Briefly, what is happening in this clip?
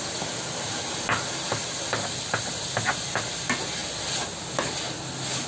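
Minced meat and onions frying in oil in a stainless pan with a steady sizzle, while a plastic spoon breaks up and stirs the meat, knocking and scraping against the pan in frequent sharp taps.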